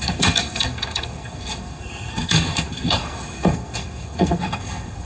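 Metal folding shelf brackets clicking and a plywood tabletop knocking against a van panel as it is folded up and down, in about seven sharp knocks a second or so apart.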